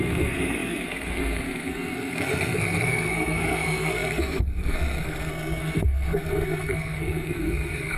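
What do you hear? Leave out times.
Muffled underwater sound during a dive ascent.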